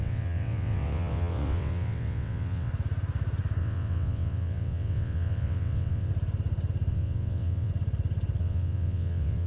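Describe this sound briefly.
A steady low engine drone, even in level throughout.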